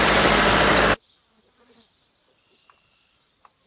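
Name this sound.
pressure washer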